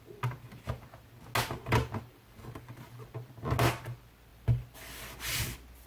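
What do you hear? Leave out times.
Plastic bottom access cover of a Packard Bell laptop being fitted back onto the case and pressed down by hand: a run of light plastic clicks and taps.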